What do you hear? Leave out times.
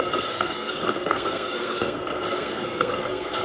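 Hand-turned stone quern (chakki) grinding roasted wheat coarsely: a continuous stone-on-stone grinding as the upper millstone is turned round by its wooden handle.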